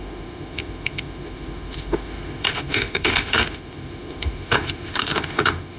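Geometry instruments in a Camlin tin geometry box clicking and clattering against the plastic tray and metal case as they are handled: a few light clicks, then two quick bursts of clatter about two and a half and four and a half seconds in.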